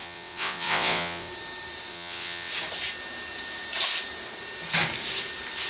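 Metal kitchenware clinking and knocking in a commercial kitchen: a few sharp clatters, the loudest about three and a half seconds in and another a second later, over a faint steady hum.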